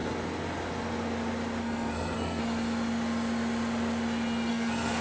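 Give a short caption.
2014 Bobcat T870 compact track loader's diesel engine running at a steady speed with an even hum.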